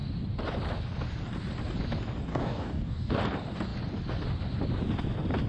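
Wind buffeting an action camera's microphone in a steady low rumble, over the hiss and splash of a windsurf board skimming across choppy sea, with bursts of spray coming and going every second or so.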